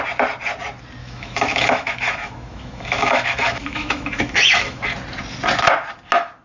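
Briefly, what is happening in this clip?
Chef's knife chopping on a bamboo cutting board: sharp knocks of the blade on the wood in irregular runs as green chili peppers are cut.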